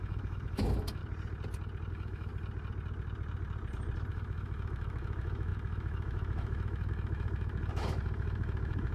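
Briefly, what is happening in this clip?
Vehicle engine running steadily at low speed while manoeuvring.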